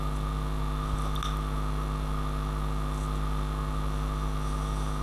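Steady low electrical mains hum in the recording, with a single short click about one and a half seconds in.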